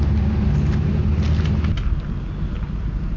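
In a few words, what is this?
engine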